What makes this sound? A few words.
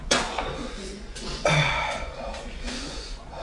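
breathing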